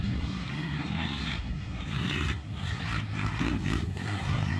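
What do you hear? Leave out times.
Off-road vehicle engines running, their revs rising and falling.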